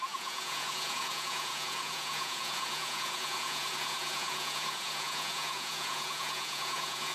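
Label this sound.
car engine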